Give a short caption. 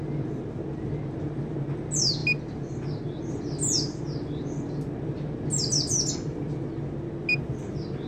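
Caged pleci (white-eye) singing in bursts of rapid high twittering.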